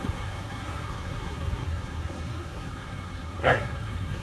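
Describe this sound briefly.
A steady low mechanical hum.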